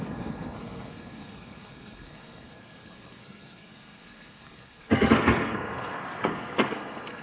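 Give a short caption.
Weapons fire in an armed clash.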